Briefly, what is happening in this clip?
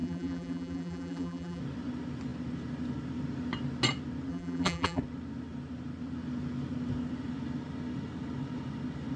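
A steady background hum runs throughout.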